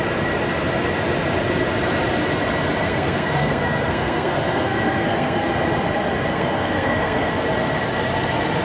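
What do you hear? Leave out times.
An E7/W7-series Shinkansen train pulls out of the platform, its cars passing with a steady rush of noise and a motor whine that slowly rises in pitch as it gathers speed.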